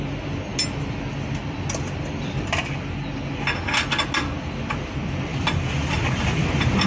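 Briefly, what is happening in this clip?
A steel spanner clinking against the bolts and release-lever adjusters of a Hino 500 truck's clutch pressure plate as they are worked by hand.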